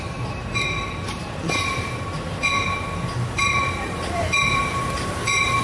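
Amtrak Pacific Surfliner passenger train pulling in with its cab car leading, a low rumble under a bell that rings a little faster than once a second. The sound grows slightly louder as the train comes closer.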